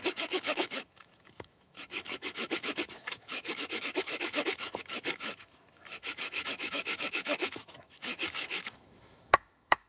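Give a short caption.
Hand saw cutting through a hardwood branch, taken for the ash used to make a new mallet, in rapid rasping strokes.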